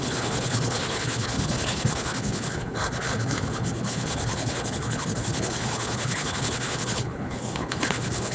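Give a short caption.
Brown coloured pencil shading back and forth on paper, a faint steady scratching with a couple of brief pauses.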